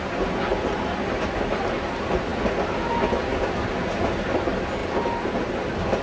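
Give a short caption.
Narrow-gauge passenger train rolling along the track, heard from an open coach window: a steady noise of the wheels on the rails with clicking of the rail joints.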